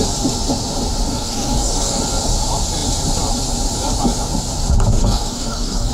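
1934 electric tram Nesa 929 running along the track: a steady rumble of wheels on the rails with a high hiss over it, and one louder thump about four and a half seconds in.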